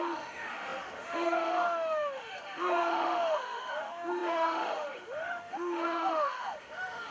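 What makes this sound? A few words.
crowd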